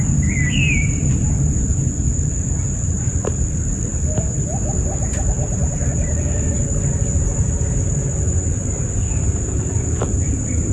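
Evening insect chorus, a steady high-pitched buzz, over a low background rumble, with a brief bird chirp about half a second in.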